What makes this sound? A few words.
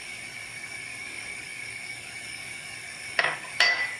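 kitchenware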